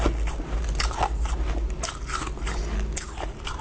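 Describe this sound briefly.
Close-miked crisp crackling and crunching of white powdery ice, packed like frozen snow, as it is handled and chewed.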